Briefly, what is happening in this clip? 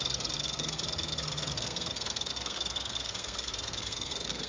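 Small coal-fired live-steam model locomotive running with a steady hiss of steam.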